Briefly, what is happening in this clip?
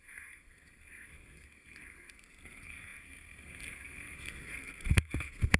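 Skis swishing through powder snow in a series of turns.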